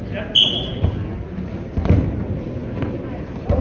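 Dull thuds of wrestlers hitting a gym mat over a murmuring crowd, with a brief, loud high-pitched call about half a second in.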